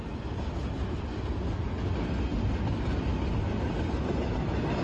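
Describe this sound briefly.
A CSX double-stack container freight train's well cars rolling past over the grade crossing.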